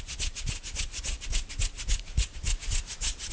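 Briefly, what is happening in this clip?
Fast, rhythmic hand sounds right at a condenser microphone.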